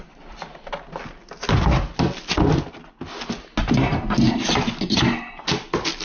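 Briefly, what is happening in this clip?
Kitchen handling of a frozen pizza and a wire oven rack.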